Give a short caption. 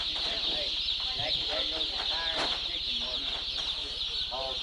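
Dense, continuous peeping of a large flock of baby chicks, hundreds of high calls blending into one steady chorus.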